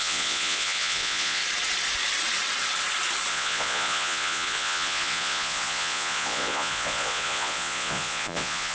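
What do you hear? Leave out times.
Wet ground onion-and-tomato paste sizzling hard in hot oil in an aluminium pressure-cooker pot.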